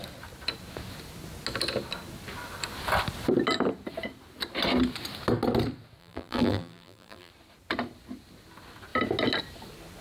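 Scattered metallic clinks and knocks of woodturning tools and lathe chuck parts being handled, with quiet gaps between and no motor running.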